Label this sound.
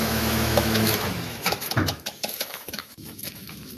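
hum and footsteps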